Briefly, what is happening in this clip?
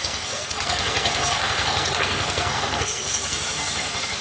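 Sawmill band saw running steadily, with a louder, hissing cut each time a log is pushed through the blade, several times over.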